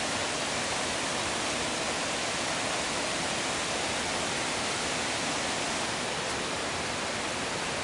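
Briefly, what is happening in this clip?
Shallow forest stream running over rocks: a steady hiss of rushing water.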